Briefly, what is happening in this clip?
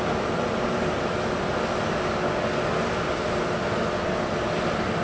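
John Deere T670i combine harvester running steadily as it cuts oats: a continuous engine and machinery drone with a thin, steady whine over it.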